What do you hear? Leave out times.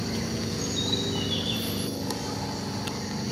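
Forest ambience.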